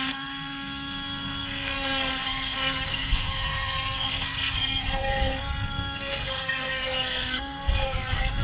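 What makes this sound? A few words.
chain sharpener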